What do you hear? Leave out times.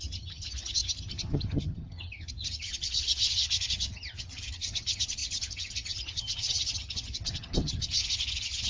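A flock of European goldfinches twittering continuously, a dense high chatter of many birds that swells and fades. Several short low thumps break in.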